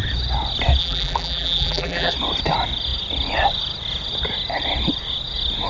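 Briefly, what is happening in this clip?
Night-time chorus of insects.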